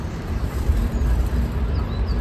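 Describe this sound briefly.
Scattered short, faint high calls of great tits over a steady low background rumble.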